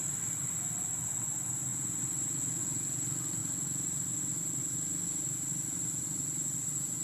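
Steady, faint, high-pitched drone of insects in the trees, over a low, even rumble in the background.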